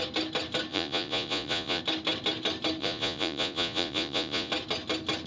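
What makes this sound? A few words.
hydraulic breaker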